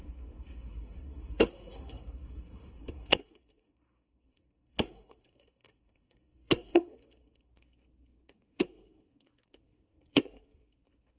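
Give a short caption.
Short-handled sledgehammer striking wooden and plastic splitting wedges driven into a hickory log to rive it open: a series of sharp, irregularly spaced blows.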